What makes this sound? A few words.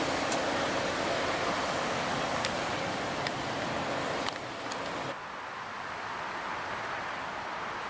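train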